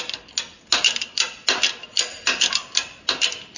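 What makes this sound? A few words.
metal clicks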